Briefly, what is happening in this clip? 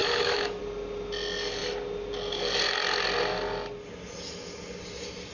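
Hand turning tool cutting a spinning cocobolo stopper on a wood lathe.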